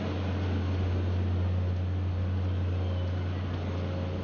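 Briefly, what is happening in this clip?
Diesel engines of a Weidemann compact loader and a farm tractor running while the loader lifts its bucket and tips a load into the tractor's trailer.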